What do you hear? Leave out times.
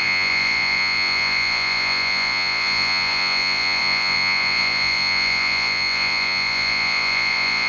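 Vickers Viscount's Rolls-Royce Dart turboprop engines running as the airliner taxis, giving a loud, steady high-pitched whine.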